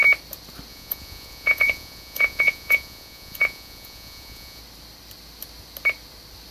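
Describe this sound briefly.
Kenwood TR-751A transceiver beeping as its front-panel keys are pressed, each press confirmed by a short, high beep.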